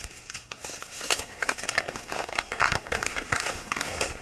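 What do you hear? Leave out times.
Brown kraft packing paper crinkling and rustling as it is unfolded by hand, in a run of irregular crackles.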